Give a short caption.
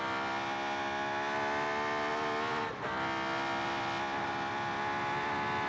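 Onboard recording of a Ferrari 3-litre V12 Formula One engine at racing speed. The revs climb steadily in each gear and fall sharply at every gear change.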